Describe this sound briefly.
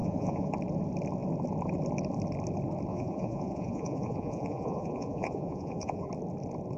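Heard underwater.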